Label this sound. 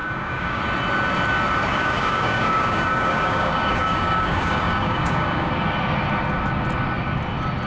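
aircraft engine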